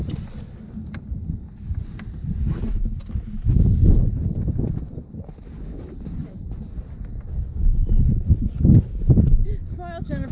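Wind buffeting the camera microphone in irregular low gusts, strongest about three seconds in and again near the end, with voices briefly heard about nine seconds in.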